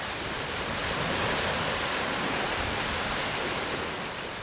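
Small waves washing up over a sandy beach: a steady rush of surf that swells a little about a second in.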